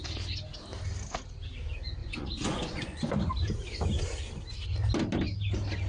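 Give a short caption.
Young white broiler chickens peeping repeatedly with high, short chirps.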